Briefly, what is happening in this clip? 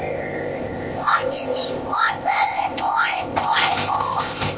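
A steady mechanical hum runs under a child's high voice.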